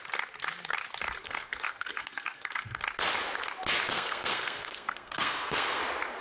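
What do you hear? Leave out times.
An irregular run of sharp bangs with crackling in between.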